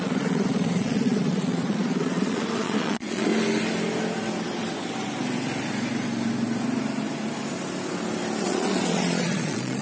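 Street traffic: a motor vehicle engine running close by with a steady hum, cutting out for an instant about three seconds in and swelling slightly near the end.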